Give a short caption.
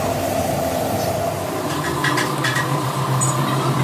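Steady mechanical drone of a machine running.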